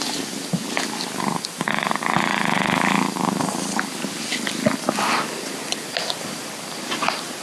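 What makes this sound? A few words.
cat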